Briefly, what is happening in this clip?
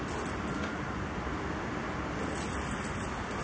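Steel tyre snow chain rattling and clinking as its links are handled and pulled around a truck's drive-axle tyre, in three spells of jingling with sharp clinks, over a steady low rumble.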